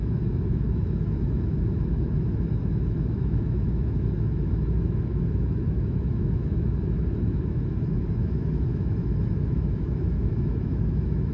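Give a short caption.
Steady cabin noise aboard an Airbus A220-100 airliner in flight: a loud, even low rumble of its Pratt & Whitney PW1500G geared turbofan engines and the airflow past the fuselage, with a few faint steady tones above it.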